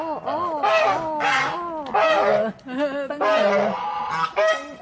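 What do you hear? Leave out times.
A flock of domestic geese honking repeatedly, several birds calling over one another.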